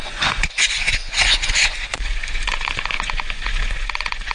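Mountain bike riding a rough dirt trail: tyres on dirt and the bike rattling and knocking over bumps, with a quick run of ticking about four seconds in. Wind rumbles steadily on the GoPro's microphone.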